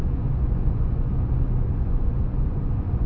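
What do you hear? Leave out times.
A car in motion, heard from inside the cabin: a steady, unbroken low drone of engine and tyre noise.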